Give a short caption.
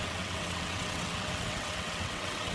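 Fire engine's diesel engine running steadily, a constant low hum with no change in pitch.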